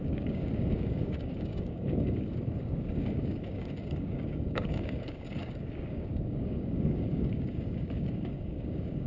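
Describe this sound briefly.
Mountain bike descending a dirt trail: a dense low rumble of wind on the microphone and tyres on dirt, with scattered clicks and rattles from the bike.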